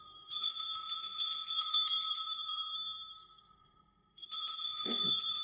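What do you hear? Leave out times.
Altar bells rung at the elevation of the host during the consecration: two bursts of rapid, quick-stroked ringing.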